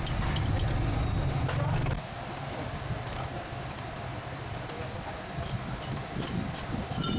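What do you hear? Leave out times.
Metal hand tools clinking and scraping as they are picked up, set down and knocked against the steering knuckle: scattered sharp clinks.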